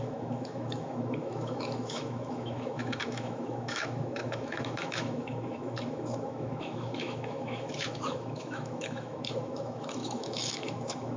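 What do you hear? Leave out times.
Crisp lettuce salad being chewed.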